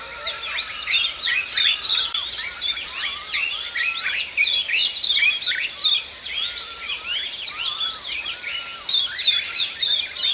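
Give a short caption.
A chorus of many small birds chirping and twittering at once, a busy, continuous overlapping stream of quick high calls.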